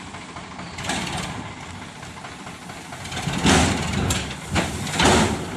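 Sonalika DI 750 tractor's diesel engine running steadily while its hydraulic tipping trolley is raised to dump a load of sand. There are louder rushing surges about half a second in and twice more in the second half.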